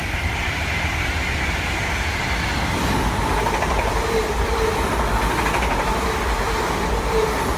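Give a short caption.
Train wheels rumbling on the rails as a hauled rake of c2c Class 720 electric units rolls past and fades away.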